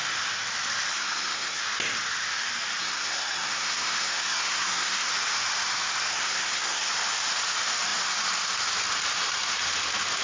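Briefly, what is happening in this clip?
Model train running on sectional track: the Liliput BR52 locomotive's electric motor and the wheels of it and the Rivarossi K5 railway gun give a steady rolling hiss that swells as the train comes near.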